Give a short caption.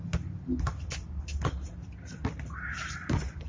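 Basketball bouncing and being handled on a hard court.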